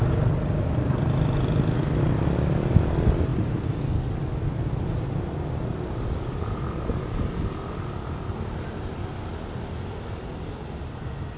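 Motor vehicle traffic: a low engine and road rumble that fades steadily over several seconds, as of a vehicle pulling away.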